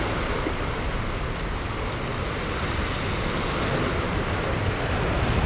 Sound of the waves
Binaural recordings
Zoom H4n+ Soundman OKM II + Rode NT4